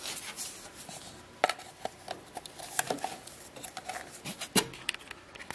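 Scattered light clicks and knocks of hand work at a small engine's oil fill, as the dipstick comes out and a plastic funnel is fitted into the fill hole; two sharper knocks stand out, one near the start and one near the end.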